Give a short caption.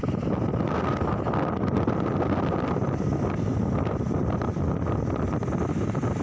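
Wind rushing and buffeting over the microphone while riding along a road, over the steady drone of the moving vehicle.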